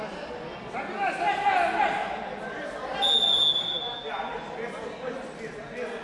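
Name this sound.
whistle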